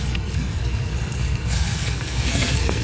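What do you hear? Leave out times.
Steady low engine hum.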